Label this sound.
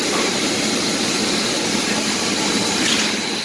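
machinery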